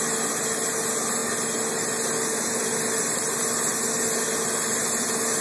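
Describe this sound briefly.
Steady hum of a running motor, with a constant low drone and even hiss that does not change.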